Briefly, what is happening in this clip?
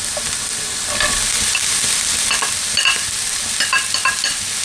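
Sliced onion and julienned carrots frying in oil in a nonstick pan, stirred with a wooden spatula that clicks and taps against the pan.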